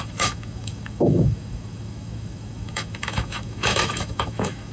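Scattered light clicks and taps of a plastic CD case being handled and turned over, with a quick cluster of clicks about four seconds in.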